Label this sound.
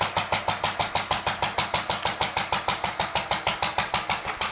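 stationary engine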